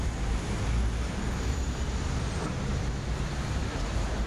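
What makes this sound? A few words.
traffic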